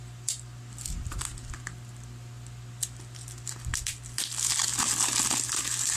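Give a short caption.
Plastic shrink wrap on a Blu-ray case being opened: a few scattered clicks and taps.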